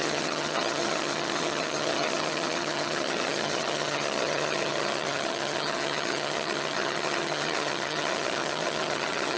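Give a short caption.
Škoda TDI turbodiesel engine idling steadily.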